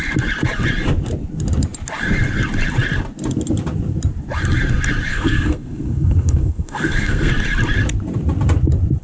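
Spinning fishing reel cranked in spells of about a second, its gears whining while each spell lasts, as a hooked catch is wound up from the bottom. A low rumble runs underneath, and there are a few sharp clicks.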